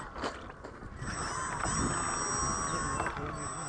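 Electric motor and propeller of a radio-controlled floatplane starting up about a second in, then a steady high whine as the plane taxis out across the water, its pitch dipping briefly near the end.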